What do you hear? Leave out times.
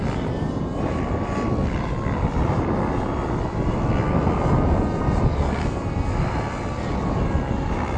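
Align T-REX 700N nitro RC helicopter in flight: its YS 91SR-X glow engine and rotor blades running hard.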